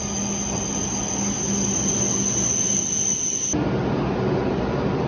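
E7 series Shinkansen arriving at a station platform, a steady high-pitched squeal over its low running hum. About three and a half seconds in the squeal stops and gives way to the louder rushing noise of the carriages sliding past close by.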